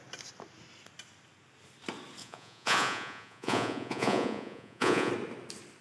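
Plastic plug-in power adapters handled and set down on a wooden tabletop: a few light taps, then three louder knocks with scraping, each fading over about half a second.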